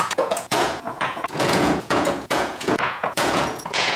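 Toiletry bottles and tubes being set down one after another on medicine-cabinet shelves: a quick, irregular series of knocks and clacks, two or three a second.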